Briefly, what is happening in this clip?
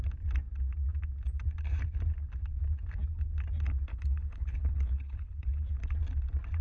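Horse-drawn marathon carriage running at speed over grass: a steady low rumble with constant irregular rattling and knocking from the carriage, and wind buffeting the microphone.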